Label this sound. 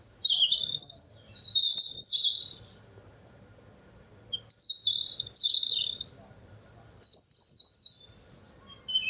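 bird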